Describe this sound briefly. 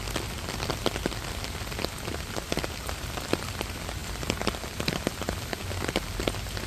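Steady rain falling on leafy garden plants and the ground, with many individual drop hits sounding sharply close by. A soft low rumble comes and goes underneath.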